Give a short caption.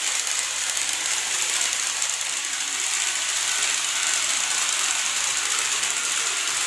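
KATO N-gauge model of a 211 series electric train running on model track: a steady whirring rattle with fine clicking from the wheels and motor.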